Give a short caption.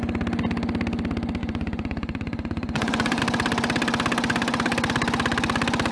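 Small fishing boat's engine running steadily with a rapid, even pulse.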